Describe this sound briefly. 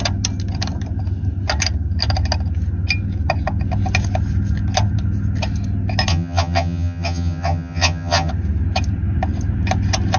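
Open-end wrench clinking against a brass air-line fitting as the fitting is threaded and tightened onto a truck transmission's splitter valve: many short, sharp, irregular metallic clicks over a steady low hum.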